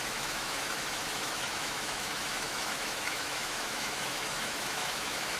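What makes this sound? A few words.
rain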